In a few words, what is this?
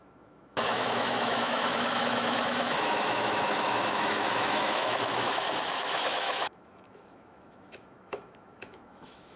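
belt sander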